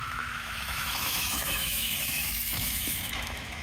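Mountain bike tyres rolling over loose dirt and wood chips, a hiss that builds, peaks and fades as the bike passes, with one sharp knock a little before the three-second mark.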